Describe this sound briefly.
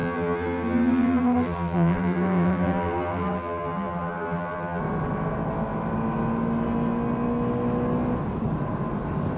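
Subaru BRZ's naturally aspirated flat-four, through a catless exhaust and unequal-length header, pulling hard under full throttle from inside the cabin.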